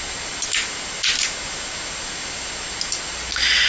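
A few faint, isolated clicks of a computer mouse and keyboard as code is selected and replaced, over near-silent room tone.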